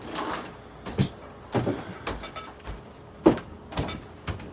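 A few short scattered knocks and rustles, the sharpest about three and a half seconds in.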